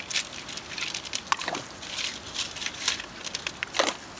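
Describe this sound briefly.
River gravel being sifted by hand through a classifier sieve over a bucket of water.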